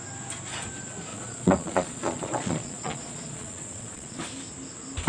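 Wooden boards knocking and clattering as they are picked up and moved, a quick run of knocks about one and a half seconds in and a few more near the end. Insects drone steadily at a high pitch behind it.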